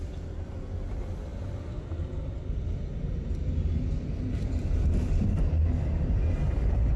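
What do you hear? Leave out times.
Steady low rumble of a car driving, heard from inside the cabin: engine and road noise.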